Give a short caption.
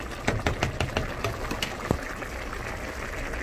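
Pot of collard greens and smoked turkey broth boiling.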